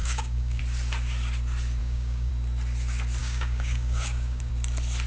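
Paper rustling in short bursts with a few faint clicks as a book's pages are handled and turned, over a steady low hum.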